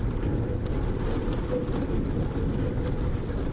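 Motorcycle riding slowly over a rough, unpaved dirt road: a steady, loud low rumble of engine, tyres and wind on the microphone.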